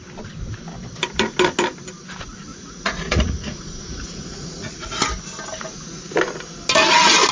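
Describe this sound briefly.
Metal cookware clattering as pots, lids and a ladle are handled, with chopped onions sizzling in oil in a metal pot.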